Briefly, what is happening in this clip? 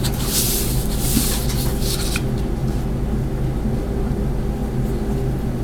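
A pen scratching across paper as straight lines are drawn along a ruler.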